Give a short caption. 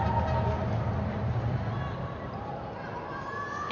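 Volleyball being played in an indoor hall.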